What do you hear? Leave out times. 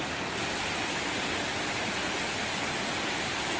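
Whitewater river rapids rushing over boulders.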